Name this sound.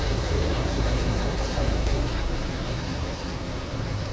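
car engine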